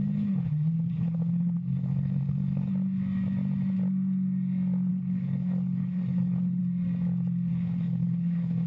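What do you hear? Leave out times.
Sport motorcycle engine heard from the rider's seat at speed.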